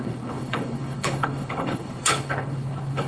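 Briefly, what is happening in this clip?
Handyman high-lift jack being worked by its lever, its climbing pins clicking in and out on the steel bar as it pulls a riding mower up onto a trailer.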